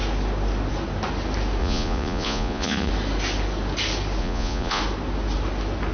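A handful of short, sharp clicks and knocks, three of them louder, over a steady low electrical hum.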